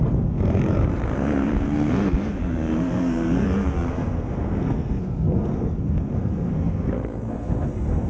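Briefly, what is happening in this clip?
Motocross bike engine under race throttle, revving up and falling back again and again as the rider accelerates and shuts off, heard from a helmet camera with heavy wind rushing over the microphone.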